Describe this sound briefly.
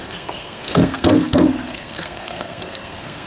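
A meat cleaver chopping into a skinned goat's head on a wooden block.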